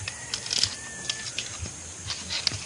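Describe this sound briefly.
Dry sticks and cord being handled, giving irregular light rustling and crackling with scattered sharp clicks.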